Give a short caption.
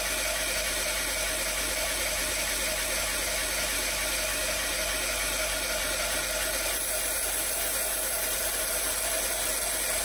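Belt grinder with a 120-grit belt running steadily, a continuous motor whir and belt hiss.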